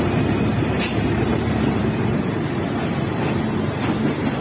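EMD GT-series diesel locomotive running steadily just ahead, a low engine drone, with two light clicks of wheels over the track.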